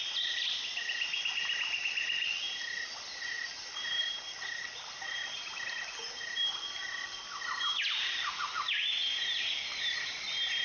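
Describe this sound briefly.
Birdsong ambience.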